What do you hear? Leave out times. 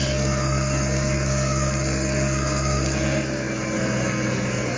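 Caterpillar skid-steer loader's diesel engine running under load, its pitch shifting a couple of times as it works the slope.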